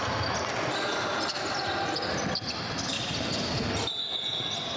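Basketball bouncing on a gym floor during a game, amid a steady hubbub of voices, with a sharp knock about two and a half seconds in.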